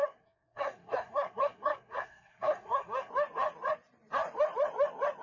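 A dog barking rapidly at a leopard, alarm barking: a single bark, then three quick bouts of about five barks a second with short pauses between them.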